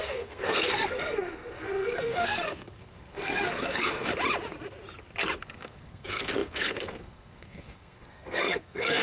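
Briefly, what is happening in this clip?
Redcat Everest Gen7 Pro RC crawler's electric motor and geared drivetrain whining in on-and-off bursts as the throttle is worked, the pitch wavering up and down, with short pauses between.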